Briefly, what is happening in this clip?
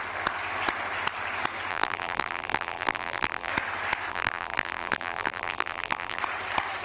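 Large crowd applauding.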